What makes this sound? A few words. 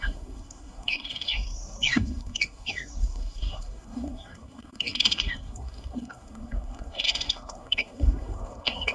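birds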